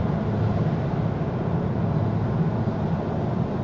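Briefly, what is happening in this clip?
Steady road and engine noise inside a car cruising at motorway speed, a low, even rumble that does not change.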